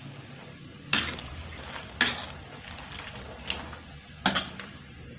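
Metal ladle knocking and scraping against an aluminium wok while stirring boiling bottle gourd soup: about five sharp clinks at irregular intervals.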